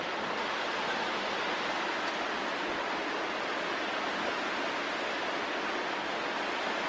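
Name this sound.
water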